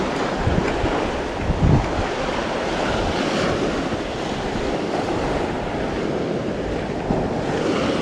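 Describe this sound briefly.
Sea surf breaking and washing over shore rocks in a steady rush, with a few louder surges as waves break. Wind buffets the microphone.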